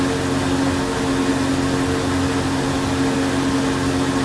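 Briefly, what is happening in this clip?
Low, steady electrical hum with a faint hiss, unchanging throughout: background noise of the recording setup.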